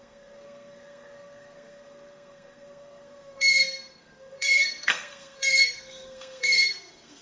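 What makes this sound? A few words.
heat press timer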